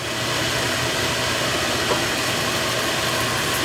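Kitchen range hood fan running steadily, a low hum under an even hiss.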